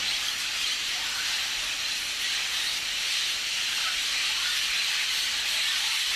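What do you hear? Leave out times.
A large flock of blue-headed parrots calling all at once.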